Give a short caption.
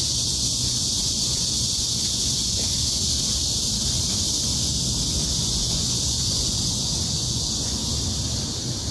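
Steady high-pitched insect chorus from the trees, slowly growing fainter.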